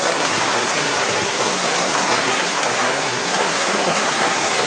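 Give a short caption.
Muddy floodwater rushing over rocks in a swollen mountain river, a loud steady roar of turbulent water.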